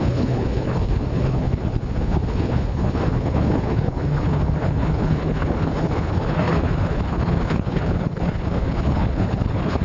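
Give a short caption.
Racing powerboat under way at speed: its engine running at a steady pitch under heavy wind buffeting on the microphone and the rush of water against the hull.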